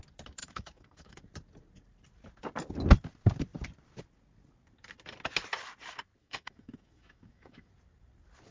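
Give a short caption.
Light clicks and rattles of metal and plastic jig parts being handled on an aluminium extrusion rail, scattered through.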